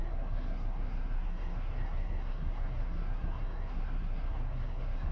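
Scania G400's straight-six diesel engine idling steadily, heard from inside the cab.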